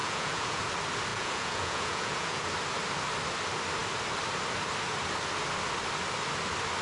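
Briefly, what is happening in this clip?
Waterfall rushing steadily, an even hiss of falling water that does not change.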